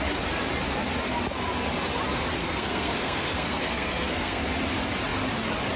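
Water rushing down the Reach Falls cascades, a loud, steady rush with no let-up.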